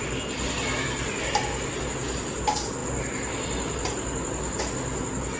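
Five faint, sharp clicks spaced a second or so apart over a low steady room hum: taps on a smartphone's touchscreen while scrolling and selecting in a smart-home app.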